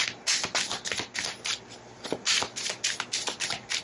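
A deck of tarot cards shuffled by hand, a run of quick, irregular clicks and rustles of card against card.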